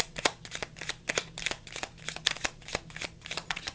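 A deck of tarot cards being shuffled in the hands: a rapid, uneven run of crisp card clicks.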